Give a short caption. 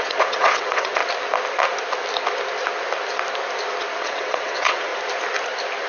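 Close-miked chewing of a baked clay bar: clusters of sharp crunches and crackles, with quieter spells of fewer crunches between bouts.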